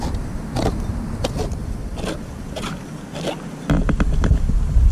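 Hand-crank can opener cutting around a tin can, clicking with each turn of the handle, about two clicks a second. About four seconds in, a louder low rumble with a few clicks as the cut lid is lifted off.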